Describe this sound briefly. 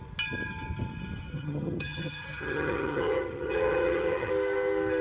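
Chime whistle of the Edison steam locomotive sounding three blasts, each longer than the last, a chord of several tones. Under the blasts is the steady low rumble of the train going by.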